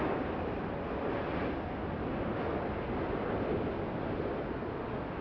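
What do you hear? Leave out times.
Airbus A380-861 jet engines (four Engine Alliance GP7200 turbofans) making a steady, loud rumble and rush as the airliner comes in on final approach, touches down and rolls out along the runway.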